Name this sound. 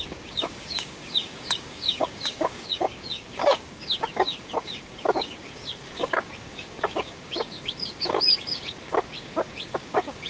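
chicks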